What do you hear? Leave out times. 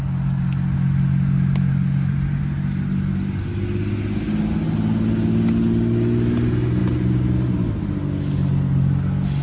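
Car engines running in passing road traffic, a low steady engine note that drifts up and down in pitch as vehicles move.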